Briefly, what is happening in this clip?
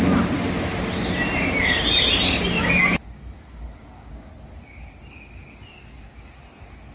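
Songbirds chirping and singing, faint and repeated, in a quiet outdoor background.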